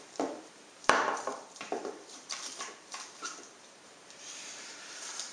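Handling sounds of a small plastic helmet light and its strap on a table: a run of short knocks and clicks as it is put down and things are moved, the loudest about a second in, then softer rubbing and rustling.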